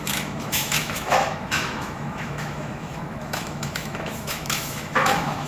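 Scissors snipping through a sheet of paper, with the paper rustling: a string of short, irregular snips, a couple of them louder.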